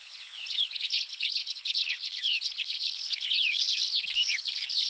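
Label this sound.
songbird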